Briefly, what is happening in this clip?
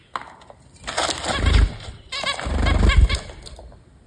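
Zebra finches calling with short nasal beeps, some in quick runs, mixed with a few dull thumps.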